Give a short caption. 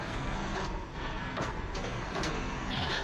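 Heavy recovery truck's diesel engine running steadily while its hydraulic underlift crosshead is moved by radio remote control, with a dozen or so short metallic clicks and knocks along the way.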